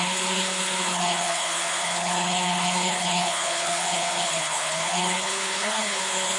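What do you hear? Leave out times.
Stihl MS 661 C two-stroke chainsaw running at high revs while cutting through firewood logs, its steady engine note dipping briefly under load a few times.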